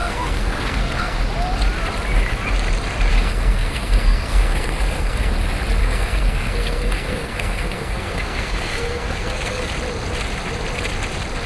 Seneffe, the Castle - Le Chateau de Seneffe.
A lot of wind, an exhibition in the park.